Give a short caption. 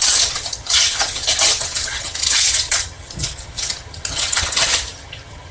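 Trading-card pack wrappers being torn open and crinkled by hand, with cards shuffled between. The sound comes in short bursts with quieter spells between.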